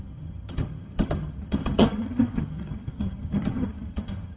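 Computer mouse clicking as checkboxes in a list are ticked: about a dozen faint, irregular clicks, several in close pairs.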